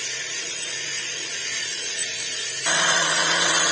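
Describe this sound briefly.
A small electric motor-driven tool running steadily, in edited stretches.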